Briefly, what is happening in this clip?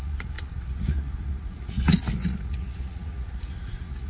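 Scattered metal clicks and clinks of hands and a tool working at a car battery's cable terminals, over a steady low rumble.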